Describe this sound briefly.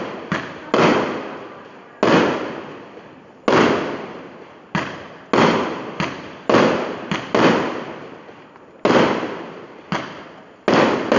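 A 25-shot 1.2-inch fireworks cake firing its shots in quick succession.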